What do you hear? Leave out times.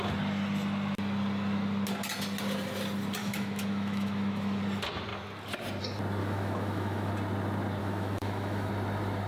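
Electric oven running with a steady low hum from its motor and fan, with scattered small clicks and ticks over it.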